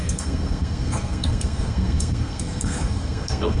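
Scattered light clicks of a computer mouse button, about a dozen at irregular intervals, over a low steady background hum.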